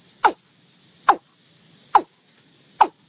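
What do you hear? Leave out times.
Male watercock calling.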